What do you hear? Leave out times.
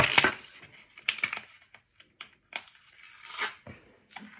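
Small plastic packaging of press-on nails crinkling and tearing in the hands in short irregular bursts, with small clicks in between.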